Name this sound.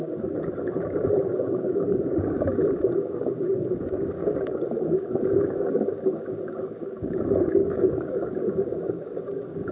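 scuba bubbles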